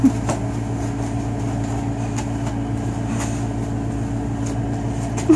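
Steady mechanical hum of a room appliance such as an air conditioner, with a few brief soft noises as a golden retriever moves about on a mattress; the loudest comes near the end.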